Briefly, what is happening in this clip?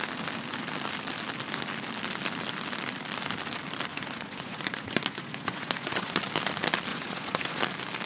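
Steady rain falling and striking surfaces.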